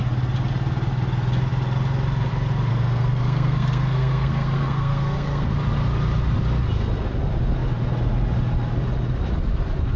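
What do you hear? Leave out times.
Motorcycle engine of a Philippine tricycle (motorcycle with sidecar) running steadily during a ride.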